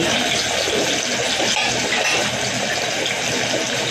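Breaded saba banana peels deep-frying in a small pot of hot oil: a steady sizzle and crackle. A metal spoon knocks sharply against the pot twice, about two seconds in.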